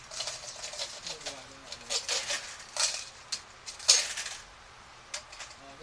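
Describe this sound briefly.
Small metal hardware being handled on a workbench: scattered light clicks and clinks.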